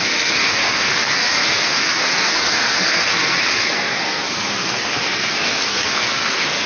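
Steady, even hiss of outdoor background noise, with a faint click about six seconds in.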